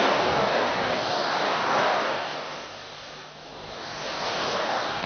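Sea surf surging and breaking against rocks. The wash rises and falls in about three swells, and a single sharp click comes just before the end.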